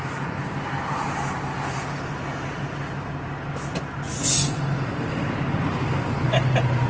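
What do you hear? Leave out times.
Semi truck's diesel engine idling, heard inside the cab.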